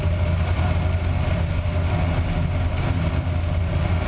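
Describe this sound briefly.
Kitfox light aircraft's engine and propeller running steadily in flight: a constant low drone that does not change, heard from a camera mounted outside the fuselage.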